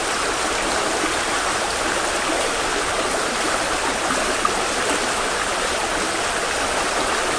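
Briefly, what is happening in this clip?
A river flowing with a steady, even rush of water.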